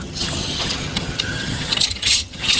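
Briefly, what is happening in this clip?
White plastic curtain carriers being fed into a metal motorized H-rail drapery track.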